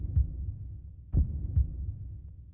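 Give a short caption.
Slow, steady heartbeat-like thudding in a soundtrack.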